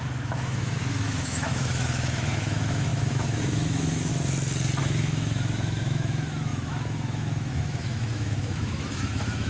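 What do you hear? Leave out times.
Motor vehicle engines passing, the noise swelling and fading several times.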